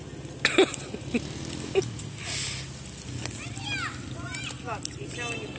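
A four-wheeler (ATV) engine running steadily at a distance, a low hum under faint voices.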